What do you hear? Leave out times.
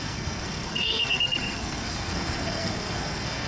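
Motorbikes running past on a rain-wet road over a steady hiss of rain and tyres.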